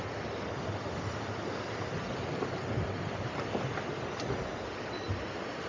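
Wind rushing over the microphone and water washing along a small boat's hull, over the low, steady rumble of the boat's engine running slowly, with a few sharp knocks about two and a half, three and a half and five and a half seconds in.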